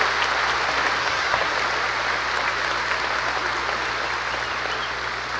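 Large audience applauding: a dense, steady wash of clapping that slowly dies down.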